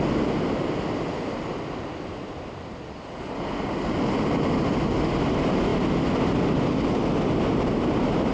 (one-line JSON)
{"title": "大溪 南迴公路, Taimali Township - Coast on the highway", "date": "2018-03-28 09:44:00", "description": "Coast on the highway, Bird cry, Sound of the waves, Traffic sound\nZoom H2n MS+XY", "latitude": "22.47", "longitude": "120.95", "altitude": "18", "timezone": "Asia/Taipei"}